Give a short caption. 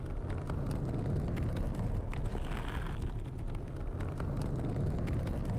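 Small plastic wheels of a toy doll's skateboard rolling across a hard, smooth tabletop: a steady rumble with scattered small clicks.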